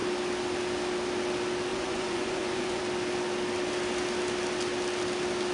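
Steady hiss with an unchanging hum, and a few faint ticks near the end.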